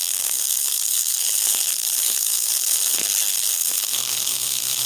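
Short-circuit MIG welding arc burning on a vertical uphill weld: a steady high hiss with scattered sharp pops. About four seconds in, a steady low hum joins.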